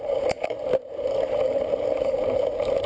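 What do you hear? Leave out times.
Cyclocross bike being ridden at race pace: steady running noise from the tyres and drivetrain.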